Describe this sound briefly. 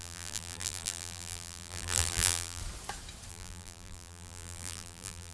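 Buckthorn branches and leaves rustling and crackling, with scattered twig snaps, as the tree is pulled on with a rope.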